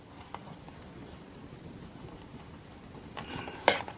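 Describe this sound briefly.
Scattered small clicks, taps and scratches of a precision screwdriver tip and fingers prying a sticky adhesive strip off the bottom of a laptop case.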